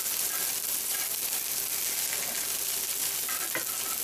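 Pancakes sizzling in a hot nonstick frying pan as a steady hiss, with a few faint ticks of a spatula against the pan.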